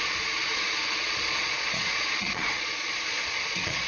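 Shredded red cabbage and onions sizzling steadily in hot oil in a large steel pot, being sweated. A sharp knock comes about two and a half seconds in, and a lighter one near the end.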